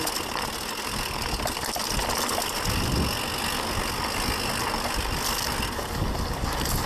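Mountain bike rolling fast downhill on a rocky dirt singletrack: tyres running over dirt and stones, with a low rumble and scattered clicks and rattles from the bike throughout.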